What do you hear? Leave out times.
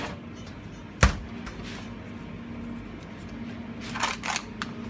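F'real milkshake vending machine humming steadily, with clunks and clatter as its freezer door is opened and a frozen cup is handled and set into the blending station.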